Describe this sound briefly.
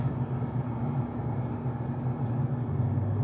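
Steady, low droning hum of distant aircraft overhead.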